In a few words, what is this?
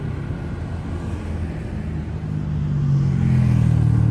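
street traffic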